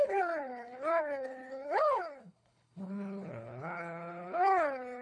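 Doberman howling and whining in a protesting tantrum: a long moaning run that rises to three loud yelping peaks, a short break about two and a half seconds in, then a lower grumbling moan that climbs to another howl near the end.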